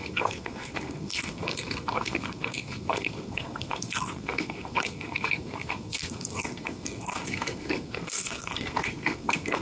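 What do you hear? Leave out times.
Biting and chewing a crisp, flaky laminated pastry.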